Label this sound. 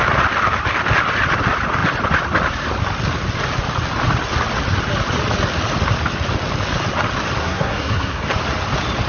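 motorcycle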